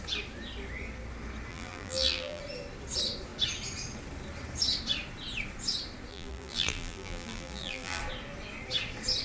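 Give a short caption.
Small birds chirping over and over, many short high chirps through the whole stretch.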